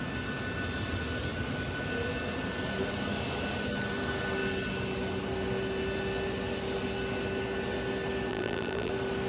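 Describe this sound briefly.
Built-in forward airstair of a Boeing 737 MAX 8-200 deploying under its own power.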